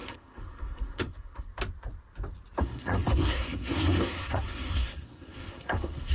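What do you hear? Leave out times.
Kitchen handling sounds.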